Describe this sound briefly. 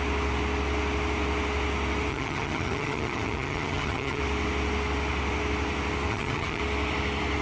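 Engine of an aquatic weed harvester boat running steadily.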